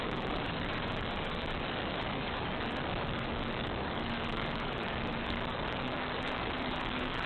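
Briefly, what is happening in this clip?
RC airplane's propeller and motor heard through its onboard FPV camera microphone: a loud, steady hiss with a faint motor tone that steps up in pitch, drops back and slowly rises again as the throttle changes.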